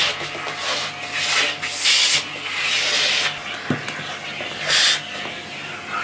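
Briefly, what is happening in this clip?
Vacuum cleaner running, its hose nozzle rubbing and sucking along the grimy leg of a Volvo Penta 130S saildrive, the hiss swelling and fading as it is moved.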